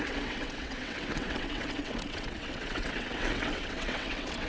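Mountain bike rolling over a loose, rocky dirt trail: a steady rumble of tyres on gravel with many small clicks and rattles.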